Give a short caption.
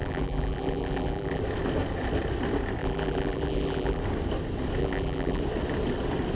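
Steel roller coaster train running at speed on its track, heard on-ride: a steady rumble of the wheels with wind rushing over the microphone.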